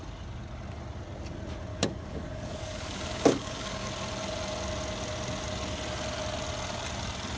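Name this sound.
car engine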